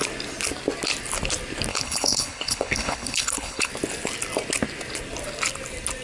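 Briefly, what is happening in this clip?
Close-up mouth sounds of eating pork liver steak with onion rings: wet chewing and smacking, with sharp crunches at irregular intervals.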